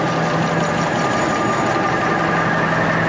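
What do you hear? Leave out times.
Automatic napkin folding and packing machines running steadily, a dense mechanical rattle of rapid ticks over a low hum.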